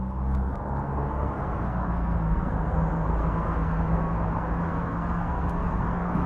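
Road traffic: cars passing close by on a busy city street, tyre and engine noise growing louder about two seconds in, over a steady low hum.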